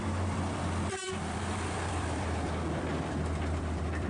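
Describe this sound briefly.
Hino 500 truck's diesel engine running as the low-bed truck moves off.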